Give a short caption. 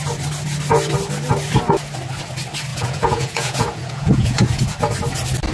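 Rubbing and scraping, with scattered sharp clicks and knocks, over a steady low hum.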